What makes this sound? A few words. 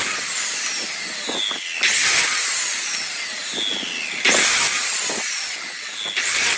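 miter saw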